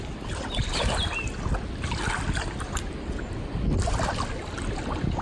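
Riverside ambience: wind gusting on the microphone with water lapping, and a few short high chirps about a second in.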